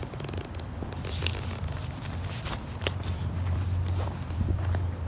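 Rustling of a quilted nylon jacket and handling noise against a phone's microphone, with a few sharp clicks, over a low steady rumble that grows stronger in the second half.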